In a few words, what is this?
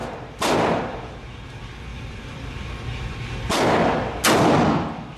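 revolver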